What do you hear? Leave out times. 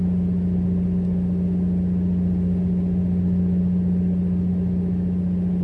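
Fishing boat's engine running steadily on deck, a constant low hum that does not change.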